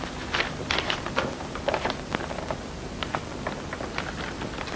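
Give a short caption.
Paper envelopes being handled and their gummed flaps licked.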